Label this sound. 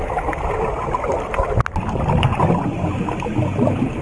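underwater noise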